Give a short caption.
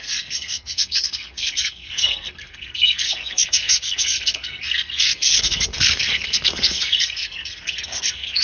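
Budgies chirping and chattering nonstop in a busy, overlapping warble.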